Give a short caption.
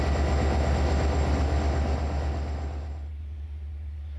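Diesel engine of a CFR Class 65 locomotive running with a deep, steady drone.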